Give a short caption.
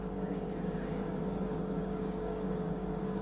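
A steady machine hum with several held tones, from a running appliance. Over it come a few light clicks, two of them close together, as pieces of cinnamon roll dough are set into a glass baking dish.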